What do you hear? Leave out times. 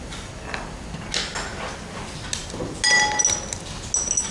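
Small glass bowls clinking on a countertop and dry nuts rattling as they are picked out by hand, with light scattered clicks.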